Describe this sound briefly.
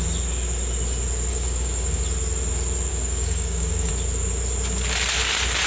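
Steady chorus of insects in tropical swamp forest, a continuous high-pitched drone.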